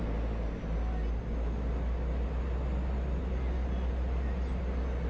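Seaplane's turboprop engines running at low power as it taxis on the water: a steady, loud drone with a heavy low rumble.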